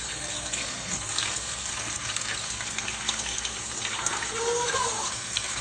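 Fish frying in hot oil in a pan, a steady sizzle. A short voice-like call rises and falls about four seconds in.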